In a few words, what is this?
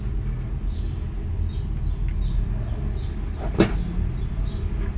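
kitten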